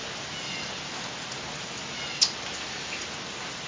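Low steady background hiss, with a single brief click about two and a half seconds in.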